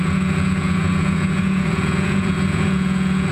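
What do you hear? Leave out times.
Multirotor drone's electric motors and propellers humming steadily, heard from the drone's own camera, with a few tones that shift slightly in pitch as it manoeuvres.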